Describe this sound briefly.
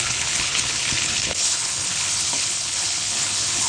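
Sliced onions sizzling in hot oil in a nonstick kadhai, stirred with a wooden spatula that knocks against the pan a few times.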